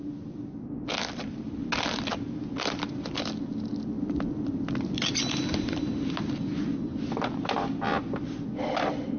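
Sparse handling Foley: light rustles, clicks and small knocks as a wooden chair and a piece of knitting are handled, over a steady low hum.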